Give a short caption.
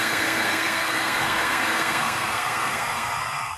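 High heat gun set to 450 degrees, blowing hot air steadily onto heat-shrink tubing: a loud, even fan whoosh with a faint steady hum.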